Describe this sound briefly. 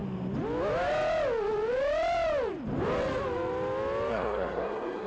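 QAV210 FPV racing quadcopter's four Multistar Elite 2306 2150kv brushless motors spinning Dalprop 5045 propellers on 4S, heard from the camera on its frame: a buzzing whine that swoops up and down in pitch with the throttle.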